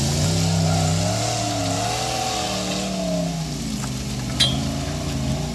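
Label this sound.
truck engine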